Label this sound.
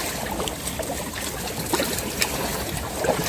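waves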